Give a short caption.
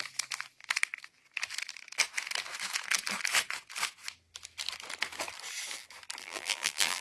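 Clear plastic bags crinkling and rustling as small kit parts are handled and lifted out of foam packing, with light clicks of parts against the foam and box, in bursts with short pauses.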